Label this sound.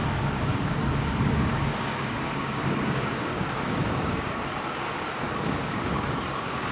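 diesel engine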